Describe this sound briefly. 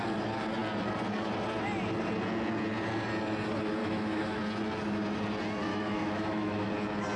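Outboard engines of several tunnel-hull racing powerboats running at race speed together, a steady, dense engine drone with no let-up.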